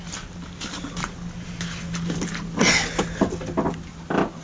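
Footsteps and handling noises beside a pickup truck, then a sharp clunk about three seconds in as the truck's door is opened, followed by a few lighter knocks, over a steady low hum.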